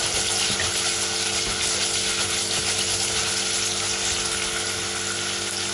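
Sliced onions in oil sizzling gently with fine crackles as they start to fry in a nonstick pot, stirred with a spatula.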